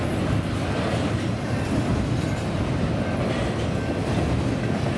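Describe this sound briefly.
Double-stack intermodal freight train rolling past at close range: a steady rumble and clatter of steel wheels on the rails as the loaded well cars go by.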